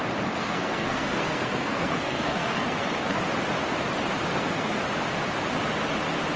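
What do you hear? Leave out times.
Shallow rocky stream rushing over stones and small rapids, a steady, unbroken rush of water.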